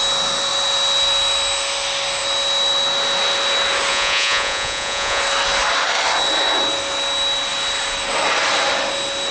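Chemical Guys ProBlow handheld car dryer's 1000-watt electric motor running at full speed: a steady high whine over a rush of blowing air. The air noise swells now and then as the nozzle sweeps over the wet paint.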